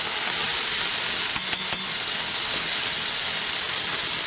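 A pork roast sizzling steadily in hot olive oil in a stainless pressure cooker pot as it browns, with a few clicks about one and a half to two seconds in.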